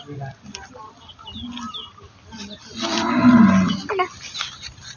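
Adult goat giving one low, wavering bleat about three seconds in, lasting about a second and falling slightly in pitch; otherwise near silence.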